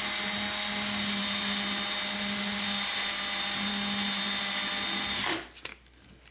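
Cordless drill running steadily at speed, spinning a toy truck's axle chucked in it to clean off rust and corrosion. The motor whine stops suddenly about five seconds in.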